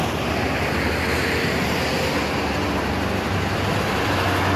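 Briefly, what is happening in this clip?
Livestock truck's engine running with a steady low hum.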